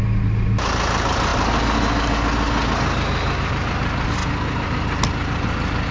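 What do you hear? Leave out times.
Tractor diesel engine running steadily.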